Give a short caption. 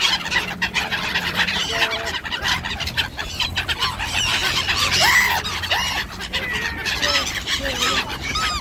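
A flock of black-headed gulls calling: many short calls overlapping without a break.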